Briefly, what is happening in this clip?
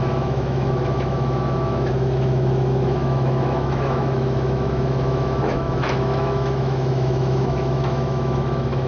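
Kubota KX057-4 excavator's four-cylinder diesel engine running steadily.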